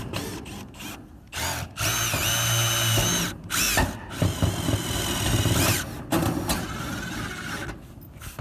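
Cordless screw gun driving roofing screws into corrugated metal sheeting, the motor whining in several bursts of one to two seconds each.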